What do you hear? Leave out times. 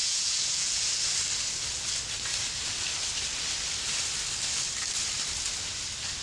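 A small dead tree dragged through dry fallen leaves, a continuous scraping rustle mixed with footsteps in the leaf litter.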